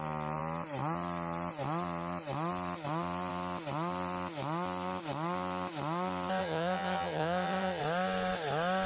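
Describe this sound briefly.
Two-stroke petrol chainsaw ripping a wooden board lengthwise, its engine pitch dipping under the load of the cut and picking back up over and over.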